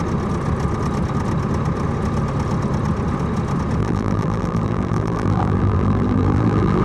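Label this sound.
bus engine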